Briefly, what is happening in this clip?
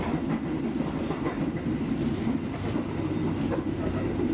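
Steady running rumble of a passenger train heard inside a 2016 INKA executive coach on the move, with occasional faint clacks from the wheels.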